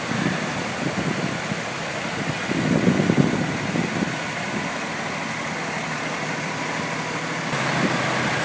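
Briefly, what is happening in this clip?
Heavy semi-trailer trucks with diesel engines driving slowly past one after another. The engines swell louder several times as each truck goes by.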